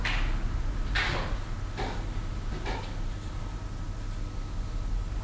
soundmap nrw: social ambiences/ listen to the people in & outdoor topographic field recordings
Cologne, Germany, 19 August 2009